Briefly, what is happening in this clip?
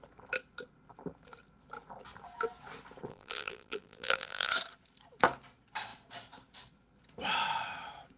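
Scattered clinks and knocks of a drinking glass and dishes being handled on a desk.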